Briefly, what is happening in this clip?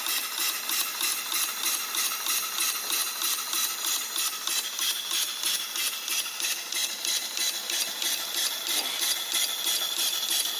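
Homemade steam engine running on live steam: a fast, even beat of exhaust chuffs and mechanical knocking from the engine's moving parts.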